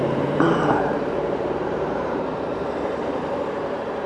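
Motorcycle engines idling at a standstill, a steady low running sound with traffic noise around it.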